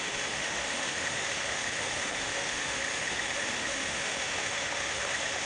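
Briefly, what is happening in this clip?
Band sawmill running steadily: a constant mechanical drone with a steady hum and hiss that does not let up.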